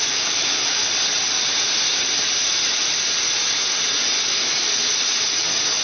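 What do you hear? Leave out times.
Plasma torch of a CNC H-beam cutting machine cutting through a steel beam.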